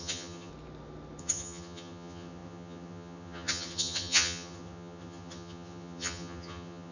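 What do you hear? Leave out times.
Boiled crawfish shells cracked and peeled apart by hand.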